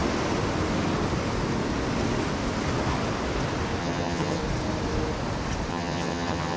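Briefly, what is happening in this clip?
Rough sea surf washing and breaking over shore rocks in a continuous rush, swelling louder a few times as bigger waves come in.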